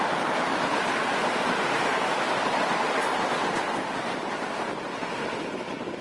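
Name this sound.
train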